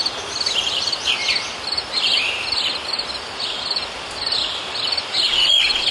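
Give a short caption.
Steady, high-pitched, evenly pulsing insect chorus.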